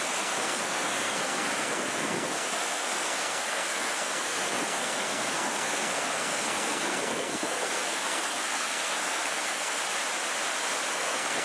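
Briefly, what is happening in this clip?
Steady rushing roar of the Great Falls of the Passaic River, water pouring over the falls.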